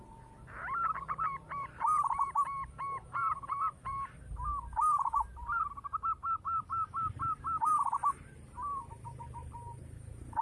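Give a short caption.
Zebra dove (perkutut) singing.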